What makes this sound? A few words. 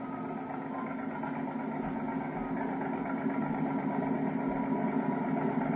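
diesel locomotive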